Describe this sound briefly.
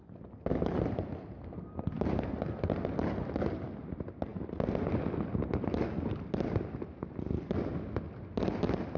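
Fireworks going off almost without a break.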